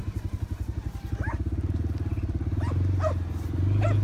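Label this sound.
vehicle engine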